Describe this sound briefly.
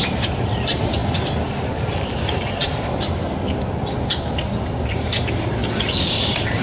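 Small birds chirping and calling in short, scattered bursts, over a steady low background noise.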